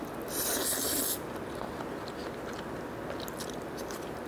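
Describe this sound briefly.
Thin konjac bibim noodles being slurped and chewed.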